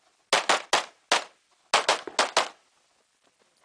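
Handgun shots fired in rapid pairs and short strings, about ten sharp cracks in under three seconds, then a pause of about a second as the shooter moves to the next targets.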